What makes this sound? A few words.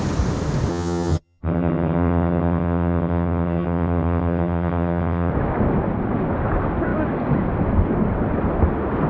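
river rapid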